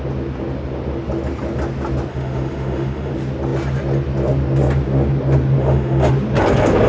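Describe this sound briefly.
Ride noise inside a Girak six-seat gondola cabin: a steady low hum with fast, even ticking as the cabin runs along the haul rope.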